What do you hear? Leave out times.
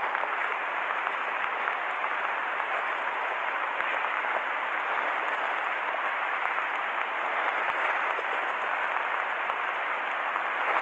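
Heavy rain falling steadily, a dense even hiss of countless small drop hits.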